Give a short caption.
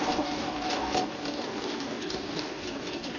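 H0e model narrow-gauge trains, including a C50 diesel locomotive model, running on the layout: small electric motors and gears whirring, with the wheels clicking and rattling over the track.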